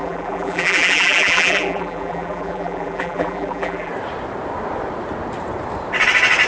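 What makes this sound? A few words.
magpie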